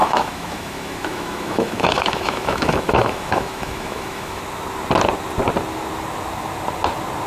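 A paper instruction sheet rustling and crinkling as it is unfolded and handled. The rustles and crackles come in short irregular runs, busiest between about one and a half and three seconds in, with a few more near the end.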